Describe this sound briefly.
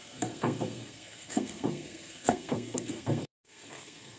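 A Chinese cleaver chopping green onions on a wooden chopping block.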